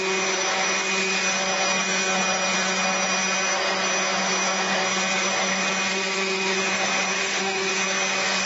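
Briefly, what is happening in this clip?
DeWalt random orbital sander running steadily at full speed, its pad sanding weathered teak toerail.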